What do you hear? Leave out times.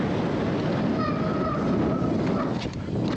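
Mountain bike descending a dry dirt trail at speed, heard from a handlebar-mounted camera: a steady rush of wind on the microphone and tyres on dirt, with occasional knocks from the bike over bumps.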